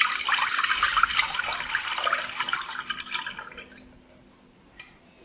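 Watery coconut milk carrying lumps of solid coconut fat pouring from a plastic jug through a mesh sieve into a stainless steel pot: a splashing pour that thins to a trickle and stops about three and a half seconds in. A couple of light clicks near the end.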